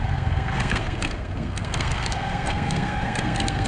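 Motorcycle engine running steadily while riding over a rough dirt trail, under a heavy low rumble, with scattered sharp clicks and knocks from the bumpy ground.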